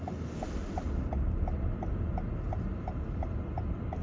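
A car's turn-signal or hazard-light flasher ticking steadily, about three short clicks a second, over a low rumble inside the stopped car.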